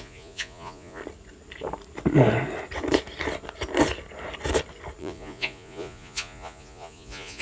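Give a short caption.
A person eating pasta close to the microphone: chewing and biting.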